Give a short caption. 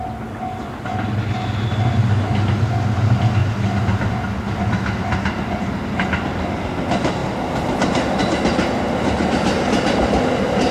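Diesel train passing on the JR Kisei Main Line, its wheels clattering rapidly over the rail joints.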